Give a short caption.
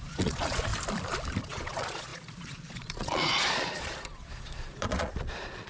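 Water slapping against an aluminum boat hull.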